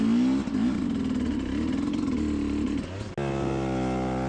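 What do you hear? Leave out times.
Enduro dirt-bike engines revving hard and unevenly under load on a steep climb, the pitch rising and falling as the throttle is worked.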